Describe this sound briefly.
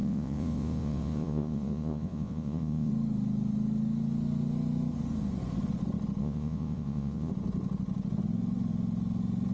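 Aprilia RS660's parallel-twin engine through a Mivv Delta Race aftermarket exhaust, heard from the rider's seat on the move. The revs ease off early, hold fairly low with a few dips and rises.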